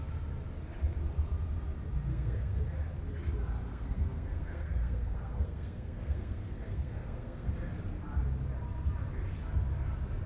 Gongyuan Rd., Hualien City - Community center
in the Community activity center for the elderlyAfternoon at the community center of the square, Sony PCM D50 + Soundman OKM II
5 November 2013, 14:36